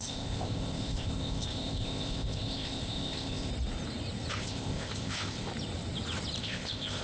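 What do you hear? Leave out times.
Chickens clucking faintly.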